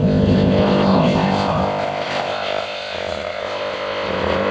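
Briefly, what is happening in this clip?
Val dive-bomber replica, a modified BT-13 with a Pratt & Whitney R-985 radial engine, flying past at high power.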